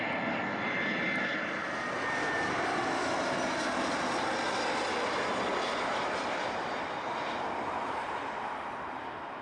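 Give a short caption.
Airbus A320-214's CFM56 jet engines on final approach.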